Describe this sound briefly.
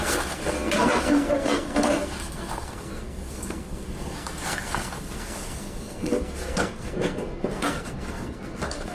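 Small cardboard biscuit box, a Dark Fantasy Choco Fills pack, handled and turned over in the hands among plastic biscuit packets.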